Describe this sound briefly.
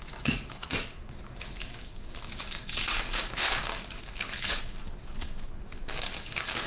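Foil wrappers of 2014 Panini Contenders football card packs crinkling and tearing as the packs are ripped open, with short clicks and rustles from cards being handled, in several bursts of louder crinkling.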